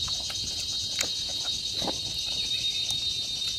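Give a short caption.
Insects trilling in a steady high chorus.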